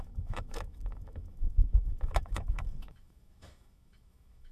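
Braided rope being wound around the fingers to form the turns of a monkey's fist knot: a rustle of line with scattered small clicks and soft knocks, busiest in the middle and dying down after about three seconds.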